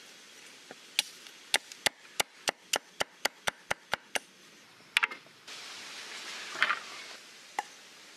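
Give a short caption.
Machete chopping wooden sticks on a wooden block.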